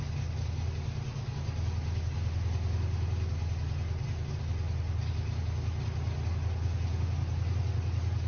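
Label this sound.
car engine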